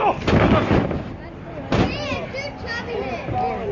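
A wrestler's body slamming down onto the canvas-covered wrestling ring: a loud crash about half a second in, then sharper single smacks on the mat about two seconds in and again near the end, over shouting from the crowd.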